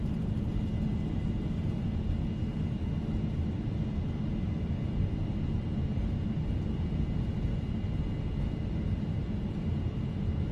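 Boeing 747-400 engines at takeoff thrust during the takeoff roll, heard inside the cockpit as a steady low rumble with a thin steady high tone over it.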